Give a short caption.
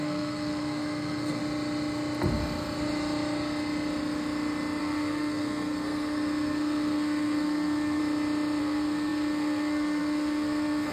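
Hydraulic system of a DAVI 4-roll CNC hydraulic plate roll running with a steady hum, its tone shifting slightly a couple of times as the machine is operated, with a few soft knocks.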